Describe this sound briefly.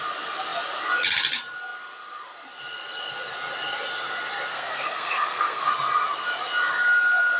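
Electric hair dryer blowing steadily over a wet watercolour painting to dry the paint.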